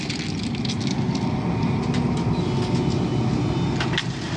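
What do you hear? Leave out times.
Tipper truck's diesel engine running steadily, with a few short sharp clicks.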